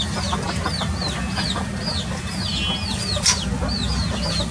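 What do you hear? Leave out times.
Birds chirping outdoors.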